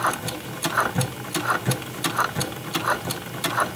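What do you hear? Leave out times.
Brother PQ1500S straight-stitch sewing machine running steadily, stitching through a folded denim jeans hem with heavy Tex 80 jeans thread and a size 100/16 topstitch needle: a fast, even clatter of stitches with a regular pulse under it.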